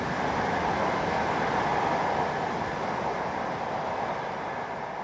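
Steady running noise of a W7 series Shinkansen heard inside the passenger cabin, an even rushing hum that slowly fades near the end.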